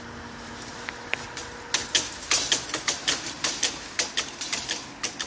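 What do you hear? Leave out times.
Level-crossing barrier drives humming.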